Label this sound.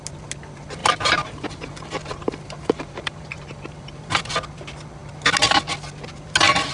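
utensils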